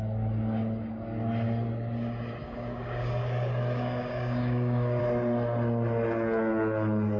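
North American OV-10 Bronco's twin Garrett T76 turboprops running in a fly-past, a loud steady propeller drone. The pitch falls in the last second or two as the aircraft goes by.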